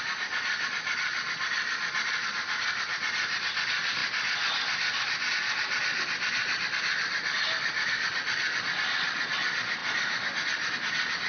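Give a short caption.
Märklin H0 model trains running on the layout's track: a steady rolling whir of small wheels and motors with a few faint clicks.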